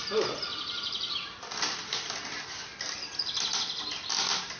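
Willow rods rustling and swishing against each other as they are bent and woven into a coracle frame, in several short bursts. A high, fluttering trill sounds in the first second and a half.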